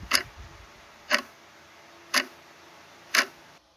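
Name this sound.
clock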